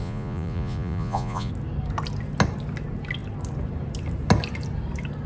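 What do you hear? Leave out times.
A ladle stirring watery rice porridge in a pot: liquid sloshing, with irregular clicks and knocks of the ladle against the pot.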